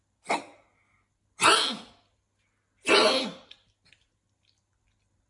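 A pug sneezing three times, a little over a second apart, each sneeze falling in pitch.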